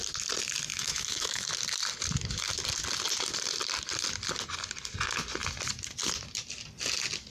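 Foil wrapper of a trading-card pack crinkling as it is handled and torn open, a dense run of irregular crackles.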